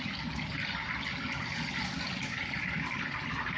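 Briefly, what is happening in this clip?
Steady hiss and rush of a commercial wok station: spare ribs deep-frying in a wok of oil over a gas burner, with a tap running water into a pot at the back of the range.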